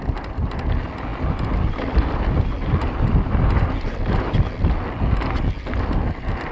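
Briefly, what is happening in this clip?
Mountain bike rolling fast down a dirt trail: a heavy, gusting rush of wind on the microphone over tyre rumble and the rattle of the bike.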